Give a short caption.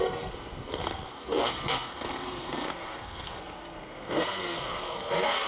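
Honda motocross bike's engine revving hard, its pitch climbing and dropping with each twist of the throttle several times.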